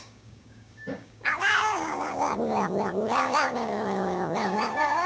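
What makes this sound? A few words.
dog and cat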